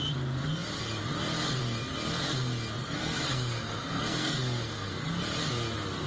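1972 Ford Mustang's engine revved repeatedly while parked, its pitch rising and falling about once a second.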